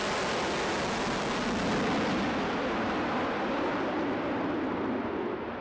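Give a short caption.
Two Dassault Rafale M fighters' twin Snecma M88 turbofans, passing in formation and climbing away on afterburner: a loud, continuous jet noise.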